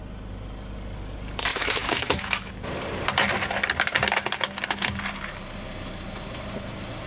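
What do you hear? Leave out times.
Hard plastic toys, a transforming robot truck and building bricks, cracking and snapping as they break under a slowly rolling car tyre. The crackling comes in several bouts of dense snaps.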